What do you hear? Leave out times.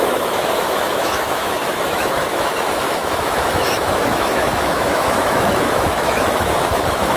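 Steady wash of ocean surf, an even continuous rushing noise.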